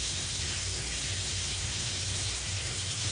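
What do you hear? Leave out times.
Kitchen sink faucet running steadily while hands are washed under it, an even rush of water over a low steady hum.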